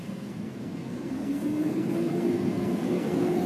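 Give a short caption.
A motor engine passing by.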